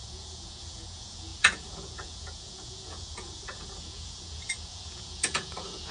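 Scattered clicks and taps of metal hardware as the Strong Arm tool's clamp is fitted and adjusted on the edge of a pottery wheel. One sharp click about a second in is the loudest, with a few more clicks close together near the end.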